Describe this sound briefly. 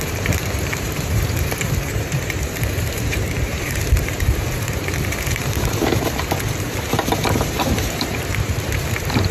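Chicken pieces sizzling steadily in a frying pan on a wood-burning camp stove, with scattered small pops and crackles from the spitting fat.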